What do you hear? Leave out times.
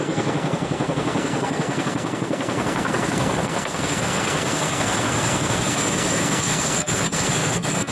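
Helicopter running with a steady, fast rotor chop and a thin, steady high whine above it.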